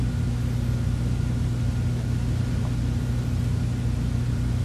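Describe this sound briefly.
Steady low background hum with a faint, thin, high steady tone above it; the chopstick moving through the soap batter makes no clear sound of its own.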